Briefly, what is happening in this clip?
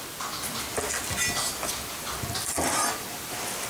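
Chinese cleaver cutting a scallion on a wooden cutting board: light handling sounds.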